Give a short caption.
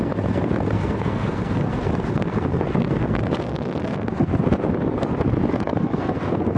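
Steady wind rush and road noise from a car driving along, with wind buffeting the microphone.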